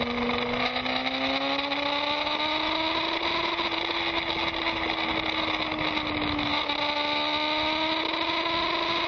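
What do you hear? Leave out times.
Yamaha YZF-R6 sport bike's inline-four engine at speed, heard from on the bike, its pitch sliding down and back up as the rider brakes and accelerates, with two sharp brief dips at gear changes. Constant wind rush on the microphone.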